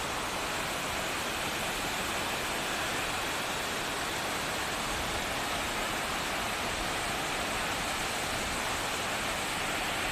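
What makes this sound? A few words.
waterfall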